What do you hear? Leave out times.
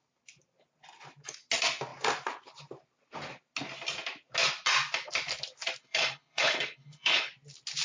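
A metal Upper Deck Premier card tin and a utility knife being handled on a glass counter: a string of sharp, irregular clicks and taps as the tin is opened.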